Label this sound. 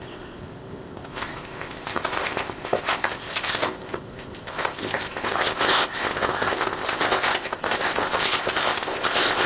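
wrapping paper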